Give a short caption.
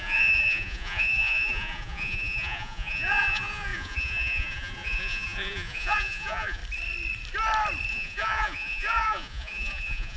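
Rowing supporters shouting unintelligible calls while running alongside racing eights.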